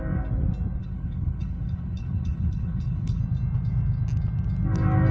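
CSX locomotive air horn blowing, cutting off under half a second in, then sounding again about four and a half seconds in. Between the blasts, a steady low rumble of the train with a run of light clicks.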